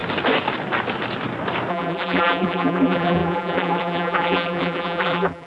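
Outdoor street background noise, a steady hiss with scattered clicks and knocks, which cuts off suddenly about five and a half seconds in.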